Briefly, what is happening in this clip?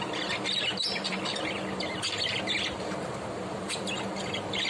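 A group of caged budgerigars chirping and squawking, with many short calls coming in quick irregular clusters, several birds at once.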